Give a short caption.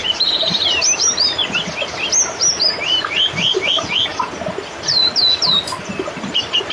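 Several birds chirping and singing in quick runs of high notes and trills over the steady burble of a flowing river.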